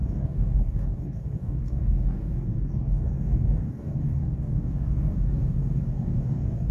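Steady low rumble of a car on the move, tyre and engine noise heard from inside the cabin.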